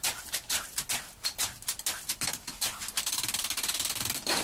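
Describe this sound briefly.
Steel trowel scraping and spreading wet, gravelly concrete mix.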